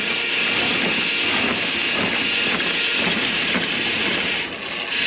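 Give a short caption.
A motorised drain-cleaning machine running.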